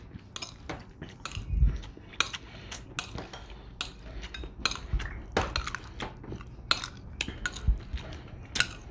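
Metal spoon and fork clinking and scraping on a ceramic plate while gathering noodles, in irregular sharp clicks, with a few dull knocks.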